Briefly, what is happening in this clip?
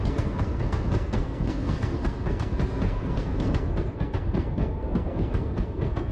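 Indian Railways ICF passenger coaches rushing past at speed, their wheels clattering over the rail joints in a rapid, even clickety-clack over a steady rumble.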